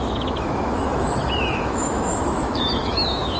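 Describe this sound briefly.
Small songbirds chirping and twittering in quick high calls throughout.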